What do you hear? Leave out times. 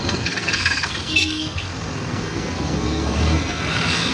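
Road traffic noise from inside a moving vehicle, with horns honking several times.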